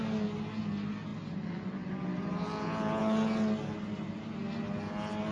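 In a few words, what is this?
race car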